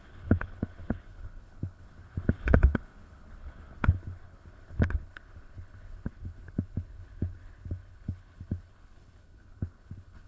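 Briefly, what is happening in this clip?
Muffled, irregular thumps and knocks of a snowboard riding over powder snow, carried through a body-mounted action camera, over a faint low rumble.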